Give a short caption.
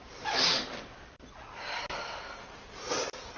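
A woman breathing hard in distress: a series of about five sharp, ragged gasping breaths, the last the loudest.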